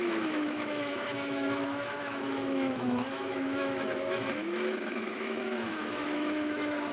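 Hand-held immersion blender running in a pot of cooked red lentil soup, puréeing it smooth. Its motor hum keeps going, with the pitch dipping and rising several times as the blade works through the thick soup.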